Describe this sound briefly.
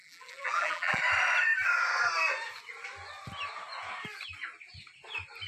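Heritage-breed chickens clucking and calling throughout.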